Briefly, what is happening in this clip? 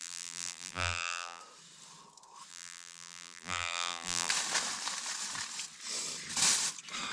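A drink poured from a thermos flask into its cup and sipped, with small handling knocks.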